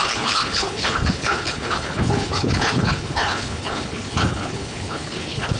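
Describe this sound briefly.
Flamingo flock calling.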